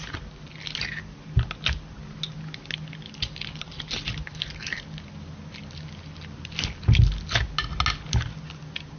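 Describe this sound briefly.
Clear slime being pressed and kneaded by hand with broken lipsticks mixed in.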